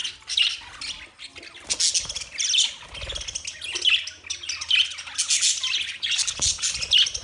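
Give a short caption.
A flock of budgerigars chattering.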